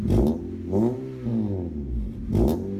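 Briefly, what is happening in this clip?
Honda Civic RS Turbo's 1.5-litre turbo four-cylinder running through an aftermarket full exhaust system with triple tips.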